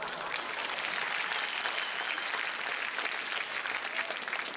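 Studio audience applauding, dense and steady clapping.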